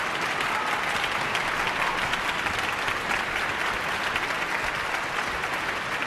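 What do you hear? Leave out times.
Concert audience applauding steadily.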